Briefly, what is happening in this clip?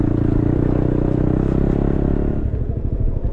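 Motorcycle engine running under way while the bike jolts over a rough dirt track, with rattling and scraping.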